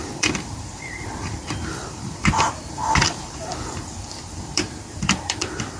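Short, faint clicks and taps as a tailboard is worked by hand into the rear of a die-cast Dinky Toys lorry model, about seven in all, several close together near the end.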